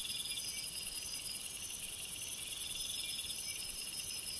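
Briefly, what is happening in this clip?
Night insects chirping in a steady repeating pattern.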